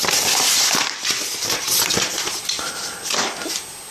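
A large folded paper instruction sheet rustling and crinkling as it is handled, followed by a few light knocks and clicks, the sharpest about three seconds in.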